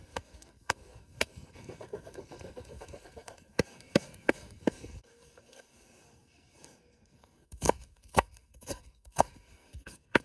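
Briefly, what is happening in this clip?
A knife chopping vegetables on a wooden cutting board in repeated sharp taps, alongside rough scraping of a block of cheese over a metal grater.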